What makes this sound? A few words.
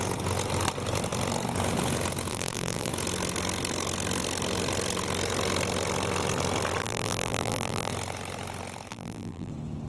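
propeller aircraft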